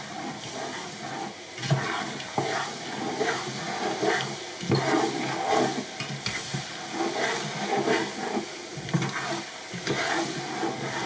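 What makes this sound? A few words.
frying pan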